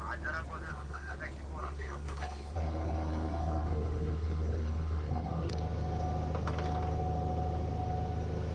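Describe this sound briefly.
A fishing boat's engine running steadily under way.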